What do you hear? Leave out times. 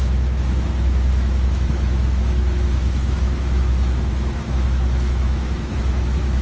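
A boat's engine running steadily under way, a deep constant rumble, with wind buffeting the microphone and water washing past the hull.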